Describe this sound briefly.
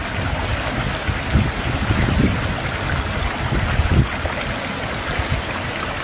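Steak searing on a fire-heated river stone, a steady hiss with a few soft pops, while wind buffets the microphone in low gusty rumbles.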